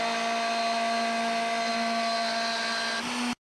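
Bosch 1617 router motor on a DIY CNC router running at speed, a steady whine with several pitches held at once. It cuts off abruptly near the end.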